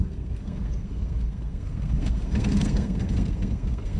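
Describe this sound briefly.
UAZ 452 van driving slowly down a rough dirt track: a steady low engine and drivetrain rumble under frequent knocks and rattles from the body and loose items as it goes over bumps.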